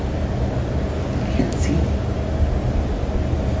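A quiet room with a steady low hum, and a faint whispered word about one and a half seconds in.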